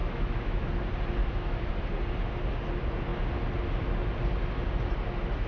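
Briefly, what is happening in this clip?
Mega Express Two ferry's engines and machinery running steadily, heard from the deck as a deep, even rumble with a low hum holding a couple of steady tones.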